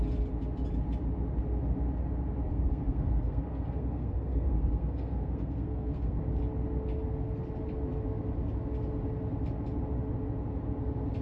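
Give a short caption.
Cabin noise of a Kravtex-Kühne Credo Econell 12 low-floor diesel bus on the move: a steady low rumble of engine and road with a faint drivetrain whine. Scattered rattles and clicks come from the body and fittings.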